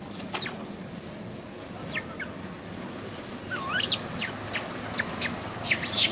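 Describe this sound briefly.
Infant long-tailed macaque giving short high squeaks.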